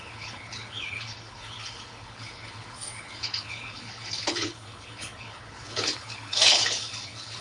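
Small songbirds chirping from a backyard bird-feeder video played through TV speakers, over a steady low hum. In the second half come a few short scratchy rustles, the loudest about two-thirds of the way through.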